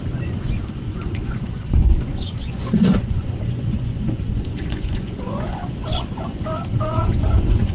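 Chickens clucking faintly: a run of short calls in the last couple of seconds, after two soft knocks near the middle.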